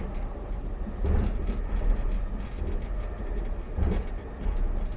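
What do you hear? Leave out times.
Expo Line SkyTrain car running along the track, heard from inside the car: a steady low rumble with occasional sharp clicks from the wheels.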